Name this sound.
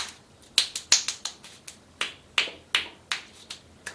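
face patting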